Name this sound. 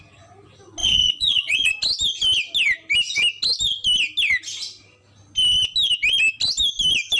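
magpie-robin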